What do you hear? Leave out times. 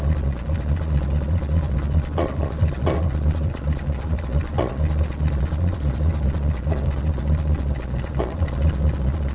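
1966 Plymouth Barracuda's 318 two-barrel V8 running steadily at idle, heard from behind the car at the tailpipe.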